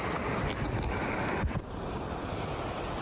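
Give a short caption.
Steady loud rush of sea surf and wind on the microphone.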